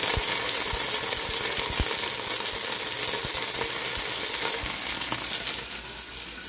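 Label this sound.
frying food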